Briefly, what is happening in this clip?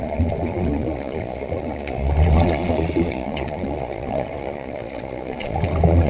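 Scuba regulator breathing recorded underwater.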